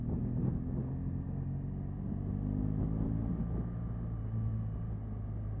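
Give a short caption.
Motorcycle engine running while riding, heard from a camera mounted on the bike itself.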